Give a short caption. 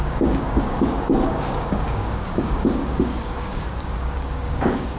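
Marker pen writing on a whiteboard: a run of short, irregular strokes and taps.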